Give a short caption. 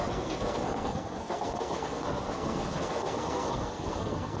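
Wheels of an ICF passenger coach running over the track at speed, a dense, continuous clickety-clack of clicks over rail joints and points.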